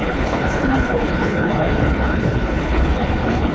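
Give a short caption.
Steady low rumble of outdoor urban and construction-site background noise, with faint ticks over it.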